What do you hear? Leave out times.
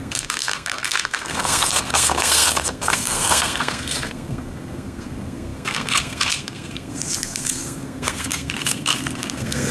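Heatproof oven wax paper crinkling and crackling as it is folded and creased by hand, in irregular bursts.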